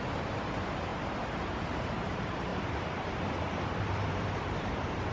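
Steady rush of falling water from a large waterfall, an even, unbroken noise.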